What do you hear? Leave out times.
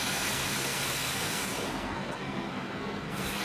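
Loud hiss of the assist-gas jet at the cutting head of a 150 W CO2 laser cutter while it cuts 1 mm stainless steel sheet.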